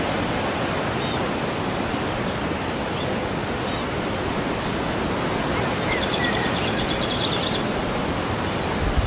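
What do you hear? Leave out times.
Wild songbirds singing over a steady rushing background.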